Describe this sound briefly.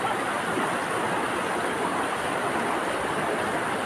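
Floodwater rushing steadily across a road and over its embankment.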